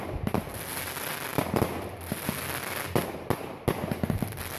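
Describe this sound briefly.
Aerial fireworks going off: a rapid, irregular string of sharp bangs over dense crackling from bursting stars.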